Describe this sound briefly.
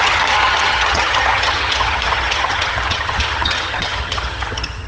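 Badminton rally: sharp racket strikes on the shuttlecock and shoes squeaking on the court mat.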